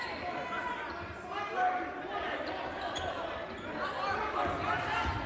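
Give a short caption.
Live girls' high school basketball play in a large, echoing gym: a ball dribbling on the hardwood, sneakers squeaking, and players, coaches and spectators calling out.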